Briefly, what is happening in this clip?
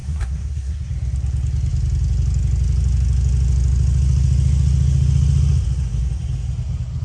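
A motor vehicle's engine running close by.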